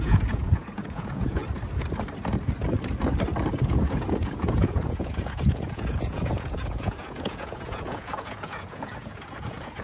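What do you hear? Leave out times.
Horse hooves clip-clopping on dirt and grass as a horse pulls a two-wheeled driving cart along, with the low rumble of the cart rolling.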